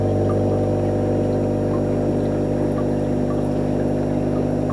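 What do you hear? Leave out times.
Steady electric hum of aquarium pumps running, with a faint trickle of water.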